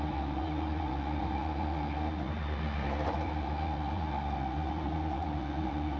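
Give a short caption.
A stopped JR E231-series suburban electric train giving off a steady mechanical hum from its onboard equipment, with several constant tones and no rise or fall in pitch.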